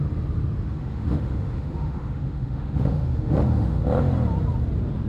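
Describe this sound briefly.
Motorcycle engines in a group ride: a steady engine rumble at road speed.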